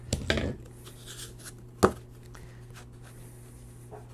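A metal bench holdfast and wooden workpiece being handled and set on a workbench: brief rattling at the start and one sharp knock about two seconds in.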